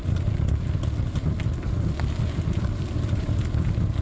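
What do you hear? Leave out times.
Bicycle riding along a gravel path, heard from a bike-mounted camera: a steady low rumble of wind and tyre vibration, with scattered small ticks and rattles.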